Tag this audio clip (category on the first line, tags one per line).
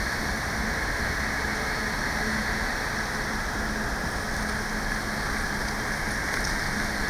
Soundscapes > Nature
raspberry-pi
phenological-recording
weather-data
soundscape
modified-soundscape
field-recording
artistic-intervention
natural-soundscape
sound-installation
Dendrophone
data-to-sound
alice-holt-forest
nature